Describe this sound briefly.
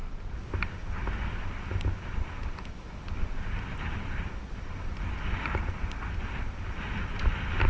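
Mountain bike riding over a dirt singletrack. Tyres crunch and hiss on the dirt, with scattered clicks and rattles from the bike over bumps. Wind buffets the microphone, adding a constant low rumble.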